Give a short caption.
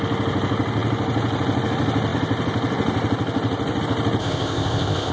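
Honda Rincon ATV engine running steadily at low throttle as the quad churns through mud.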